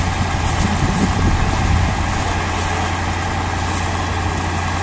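Diesel engine of a tracked lifeboat-launching tractor running steadily at idle.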